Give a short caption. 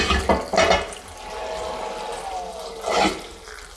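Cast iron skillet set down on the range.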